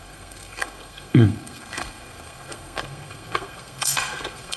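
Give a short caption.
Close mouth sounds of a man chewing a mouthful of spicy salad with raw greens.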